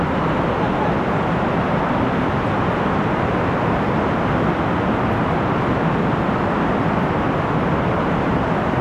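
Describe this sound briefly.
Heavy rain falling steadily, a dense even hiss.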